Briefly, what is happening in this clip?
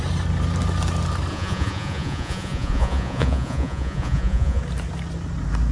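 Four-wheel-drive engines running at low speed as a Jeep Wrangler Rubicon crawls up a rutted dirt track.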